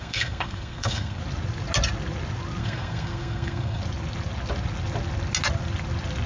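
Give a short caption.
Metal ladle stirring stir-fried winged beans and pork in a wok.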